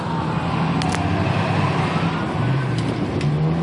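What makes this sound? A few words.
siren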